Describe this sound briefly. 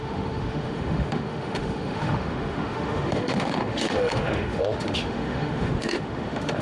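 Wind buffeting the microphone, with a run of sharp clicks and knocks from hands and tools working on the wiring in a condenser unit's electrical compartment.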